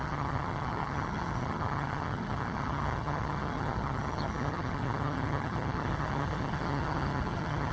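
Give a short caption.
Steady road-traffic noise: the rush of passing cars.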